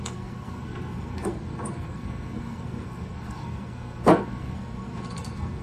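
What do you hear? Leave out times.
Steady low shop hum with a few light clicks and knocks of tools being handled at a stopped wood lathe.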